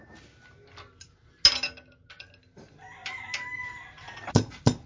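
A single sharp metallic clank as an alternator is worked on in a vise, then, near the end, a quick run of sharp metal taps, about four a second. In between, a rooster crows once in the background.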